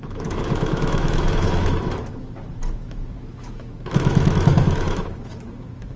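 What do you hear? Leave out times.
Domestic sewing machine stitching the last seam of a half-square-triangle quilt block.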